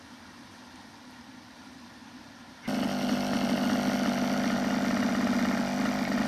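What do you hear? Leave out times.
A small petrol engine idling steadily.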